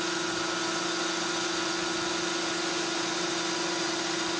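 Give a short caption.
Travaini liquid ring vacuum pump driven by a 60 hp Baldor electric motor, running steadily while pulling close to 20 inches of mercury vacuum. It makes a loud, unchanging hum with a few constant pitches over a rush of noise.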